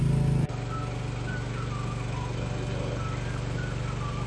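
Steady hum of a small engine running. About half a second in it cuts abruptly to a quieter hum of the same kind, with a few short high chirps over it.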